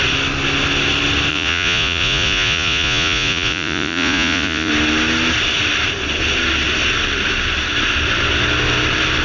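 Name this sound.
motorcycle engine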